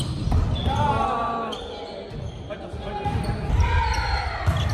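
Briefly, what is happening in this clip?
Volleyball rallies in a gymnasium: repeated sharp hits of the ball on hands and on the hard court, echoing in the hall, with short high shoe squeaks on the floor. Players shout and call out during the play several times.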